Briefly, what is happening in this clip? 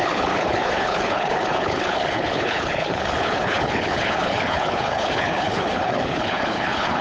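Airbus H145 air ambulance helicopter hovering low.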